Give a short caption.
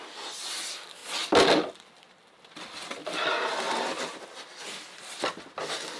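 Cardboard box and packing material being handled and shifted, rustling and scraping.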